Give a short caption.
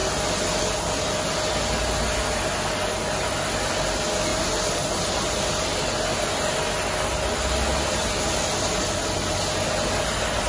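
Pressure washer jet spraying water onto a wet shaggy rug: a steady hiss of spray, with an even tone running under it throughout.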